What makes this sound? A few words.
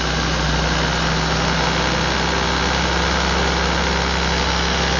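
car engine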